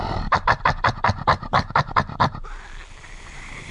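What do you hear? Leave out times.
Badger grunting: a quick run of about ten short grunts, a pause.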